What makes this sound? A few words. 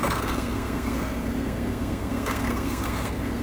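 knife scraping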